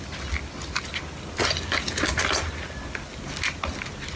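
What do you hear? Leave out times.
Potting mix being scooped out of a black plastic pot and tipped into a plastic flowerpot.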